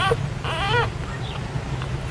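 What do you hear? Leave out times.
Newborn puppies squeaking and whimpering while they nurse: a string of short, high, faint cries, one after another.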